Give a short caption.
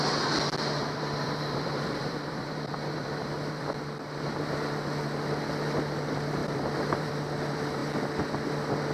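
Boat motor running at a steady speed with water rushing along the hull.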